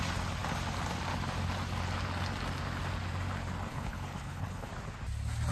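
Kei-truck camper on snow-chained tyres driving slowly over snow, its small engine a steady low drone.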